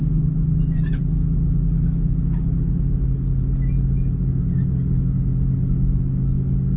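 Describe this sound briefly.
Airbus A330-200 turbofan engines starting, heard inside the cabin: a steady low rumble with a hum that slowly rises in pitch as an engine spools up, and a few faint clicks.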